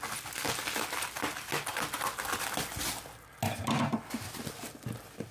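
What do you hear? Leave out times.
Bubble wrap crinkling and rustling as it is pulled and cut open with scissors.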